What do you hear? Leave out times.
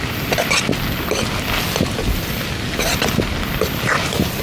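Poha cooking in a pan, with irregular sharp clicks and taps over a steady faint hiss.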